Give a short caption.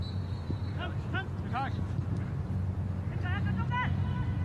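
Distant voices calling across an open soccer field over a steady low outdoor rumble.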